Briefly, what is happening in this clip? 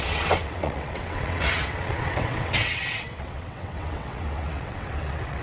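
Hitachi excavator with a mulcher head running loud.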